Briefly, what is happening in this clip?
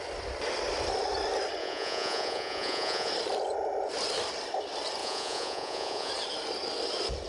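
Taigen M41 Walker Bulldog radio-controlled tank driving over rough dirt: its electric drive motors and gearboxes whine steadily while its tracks rattle and scrape.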